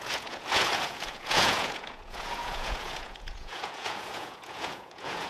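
Heavy-duty silver plastic tarp crackling and rustling as it is unfolded, shaken out and pulled over a frame, in a run of loud swishes, the loudest about one and a half seconds in.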